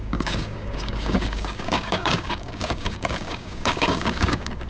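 Plastic DVD cases being put into a plastic shopping bag: the bag rustles and crinkles, with a string of sharp clacks as cases knock together, the loudest a little under two seconds in.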